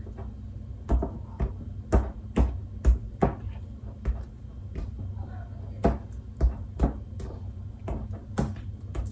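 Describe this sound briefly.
Metal utensil clicking and tapping against a glass bowl while stirring white frosting.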